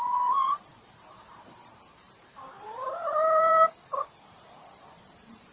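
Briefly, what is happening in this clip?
Chickens clucking in quick runs of short notes.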